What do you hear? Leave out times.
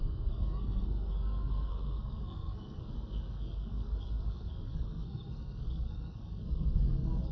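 Prehistoric jungle ambience soundscape: a steady low rumble under a bed of high chirping.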